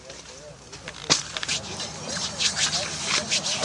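Low, quiet voices with scattered short crackling rustles that pick up about a third of the way in.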